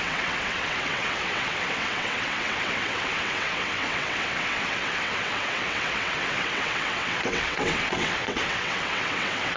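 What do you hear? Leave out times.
Quick sharp knocks on the bamboo tree-house frame, in two short bursts of about four strikes and one single strike, over a steady rushing noise.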